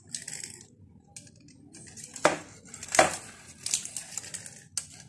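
A foil-lined baking tray being handled: the aluminium foil rustles and crinkles in short spells, and the tray knocks sharply twice, a little over half a second apart, near the middle.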